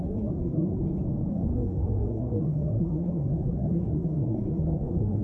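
Steady low outdoor rumble with faint, short bird chirps scattered through it.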